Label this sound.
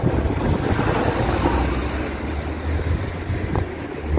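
street traffic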